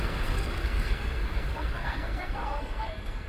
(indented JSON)
{
  "title": "cologne, stadtgarten, sbahn haltestelle",
  "date": "2008-05-02 15:47:00",
  "description": "stereofeldaufnahmen im september 07 mittags\nproject: klang raum garten/ sound in public spaces - in & outdoor nearfield recordings",
  "latitude": "50.94",
  "longitude": "6.93",
  "altitude": "55",
  "timezone": "Europe/Berlin"
}